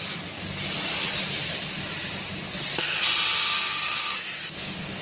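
Industrial sewing machine stitching knit fabric, its motor humming in runs with brief stops between them. About two and a half seconds in, a louder hiss lasts for a second or so.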